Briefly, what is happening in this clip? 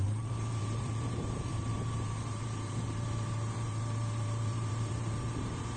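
Engine of a CY-20 2 m³ underground mining loader (scooptram) running as the machine drives.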